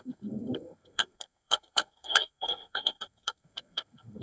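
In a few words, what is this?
clicks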